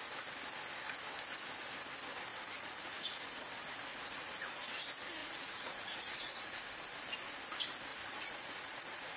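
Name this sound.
insects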